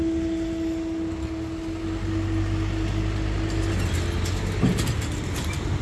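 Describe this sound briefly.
Road vehicle engines running.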